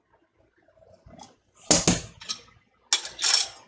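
Glass and metal clinks from home canning gear as a hot sanitized jar and canning funnel are handled. Two quick sharp clinks come about halfway through, then a lighter tick, then another clink with a brief scraping rustle near the end.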